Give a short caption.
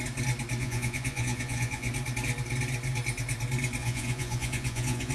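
LS V8 in a GM G-body idling steadily through an X-pipe exhaust, with no revving. A thin steady high whistle runs over the idle.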